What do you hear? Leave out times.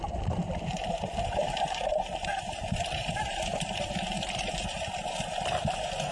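Steady, muffled underwater water noise picked up by a camera below the surface.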